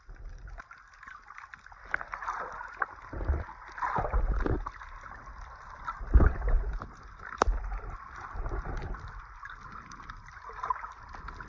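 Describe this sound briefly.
Water sloshing and gurgling.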